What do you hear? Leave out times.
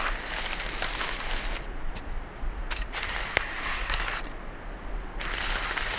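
Remote-controlled motorized LEGO Technic 42006 tracked tractor driving, its electric motors and plastic tracks running over snow and stony ground.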